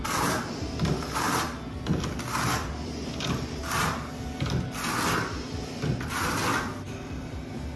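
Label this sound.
trowel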